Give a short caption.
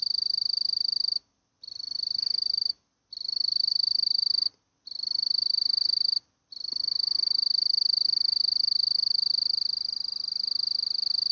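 Mottled bush cricket (Eurepa marginipennis), a katydid, calling.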